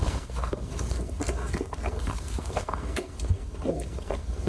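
A person biting into and chewing a piece of seared beef steak close to the microphone: irregular wet mouth clicks and smacks over a steady low rumble.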